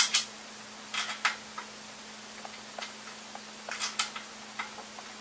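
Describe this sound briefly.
Scattered small clicks and taps from hands working with small parts and wires on a 3D printer's frame, at irregular intervals. A faint steady low hum runs underneath.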